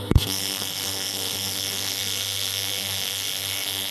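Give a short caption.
AC TIG arc from an R-Tech TIG261 inverter welding a thick aluminium engine-crankcase casting at heavy amperage on the welder's easy-set defaults. After a brief hiss of gas.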